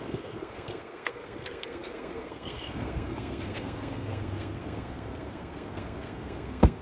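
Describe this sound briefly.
A knife being sawn through the thick rubber of a large tire while the cut strip is pulled apart with hooked iron bars: scraping and rubbing over a low rumble.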